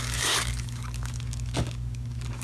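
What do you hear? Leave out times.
Clear plastic bag and white foam packing crinkling and rustling in irregular bursts as they are handled and pulled out of boots, with small clicks and taps. A low steady hum runs underneath.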